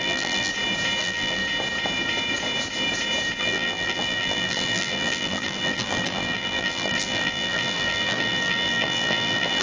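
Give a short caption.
Freight train of container wagons rolling steadily past, its wheels clicking over the rail joints. A set of steady high-pitched tones sounds over the rumble throughout.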